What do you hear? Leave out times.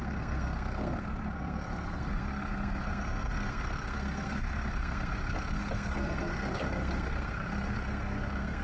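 Ford 575E backhoe's diesel engine running steadily while the backhoe arm and bucket are worked.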